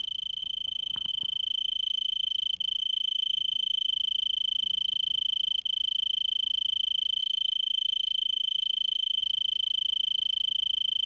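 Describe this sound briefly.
A male Arizona tree cricket stridulating.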